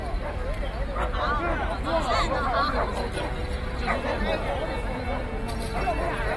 Sun Yat-Sen Memorial Hall, Taipei - in the square
台北市信義區仁愛路4段505號國父紀念館西側門廣場停車場, 4 November 2012, 16:14